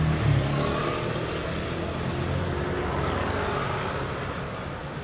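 A motor vehicle passing: a low engine hum at first, then a swell of engine and road noise that peaks in the middle and fades towards the end.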